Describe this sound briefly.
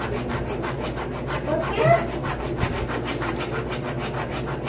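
Coloured pencil shading on paper, the pencil point rubbing back and forth in rapid, even strokes.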